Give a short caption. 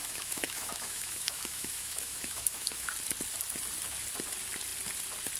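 Steady rain: an even hiss studded with many sharp individual drop impacts.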